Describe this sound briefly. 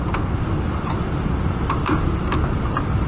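Scattered, irregular light clicks and ticks as a wire is handled and connected to the terminals of a PLC trainer panel.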